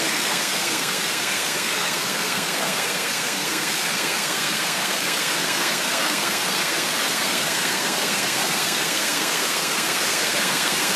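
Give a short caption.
Shiraito Falls, a broad, low curtain of many thin streams of spring water spilling over a rock wall, making a steady, even rush of falling and splashing water.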